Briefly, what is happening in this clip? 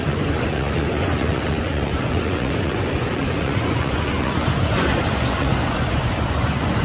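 Steady rush of turbulent water churning below a dam spillway.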